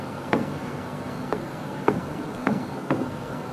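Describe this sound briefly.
Stylus pen tapping and pressing on the glass of an interactive touchscreen display while handwriting: about seven light taps at uneven intervals over a steady faint hiss.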